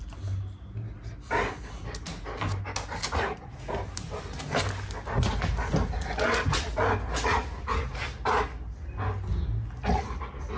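Golden retriever panting in short, quick, irregular breaths, starting about a second in and getting louder about halfway through.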